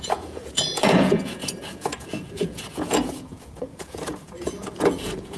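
Irregular metallic knocks and clinks as a rubber V drive belt is worked by hand around the pulleys and brackets of a zero-turn mower. The loudest knock comes about half a second in, with smaller ones scattered after it.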